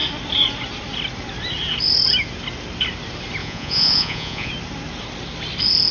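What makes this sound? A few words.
insect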